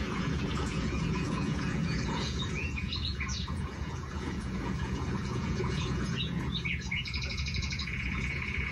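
Bird chirping: a few short chirps, then a long rapid trill near the end, over a faint steady background hum.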